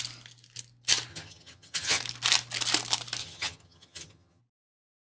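Trading card pack wrappers crinkling and tearing in irregular bursts as packs are ripped open, with a steady low hum beneath. The sound cuts off to dead silence about four and a half seconds in.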